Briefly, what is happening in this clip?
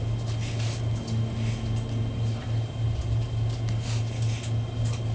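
Inside a Southeastern train carriage: a steady low hum and rumble with scattered light clicks and knocks.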